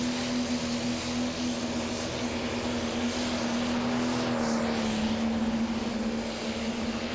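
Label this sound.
tractor engine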